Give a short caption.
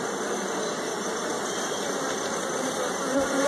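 A honeybee colony buzzing around an opened wooden hive, a dense, continuous hum.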